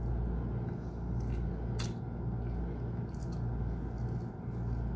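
A person gnawing and sucking meat off a chicken bone, with a few small sharp clicks and crunches, the sharpest about two seconds in, over a steady low room hum.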